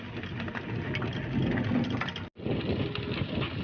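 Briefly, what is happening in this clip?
Ride in an open passenger vehicle: its engine running with a jumble of small rattles and knocks from the body.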